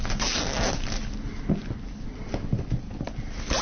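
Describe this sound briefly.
Clear plastic shrink-wrap film crinkling and tearing as it is pulled off a box by hand. It comes in uneven rustling surges.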